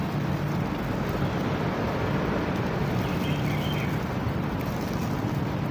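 Steady rain falling, an even noise that holds at one level without breaks.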